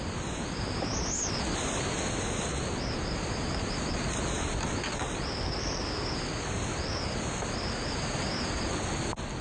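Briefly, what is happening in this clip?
Loud, steady rush of whitewater river rapids around a kayak, with wind and water noise on the camera microphone.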